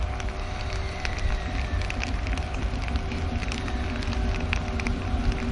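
Raindrops tapping on an umbrella, a scatter of small sharp ticks over a low rumble and a faint steady hum.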